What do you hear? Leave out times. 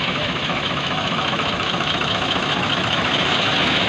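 1983 Ford 4610 tractor's three-cylinder diesel engine idling steadily.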